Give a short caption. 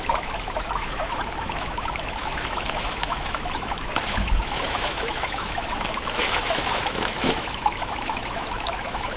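Shallow creek water trickling over rocks, a steady even burble.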